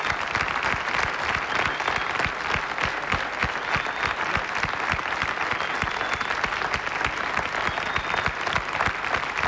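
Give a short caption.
Studio audience applauding: many people clapping steadily, the applause holding at an even level without letting up.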